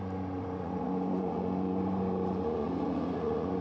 Soundscapes > Other
A recording of a sit on lawn mower being used outside my flat. Semi open window perspective.
outdoor, grass, mower, cutting, machine, lawn